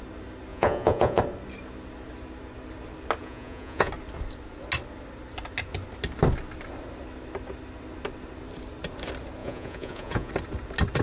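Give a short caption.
Screwdrivers working small machine screws and nuts out of a metal power-supply chassis: four short runs of rapid, even clicking, with scattered single clicks of metal between them.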